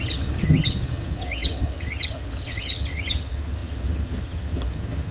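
Outdoor background with a steady low rumble, and a bird repeating a short rising chirp about twice a second that dies away about halfway through.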